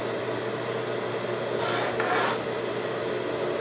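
A pen drawing a short mark on brown pattern paper along a plastic ruler: one faint scratch about two seconds in, over steady room hiss.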